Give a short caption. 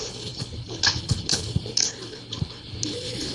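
Jiggly slime poked and squeezed with fingers and tipped out of its plastic tub, giving about ten scattered clicks and small pops.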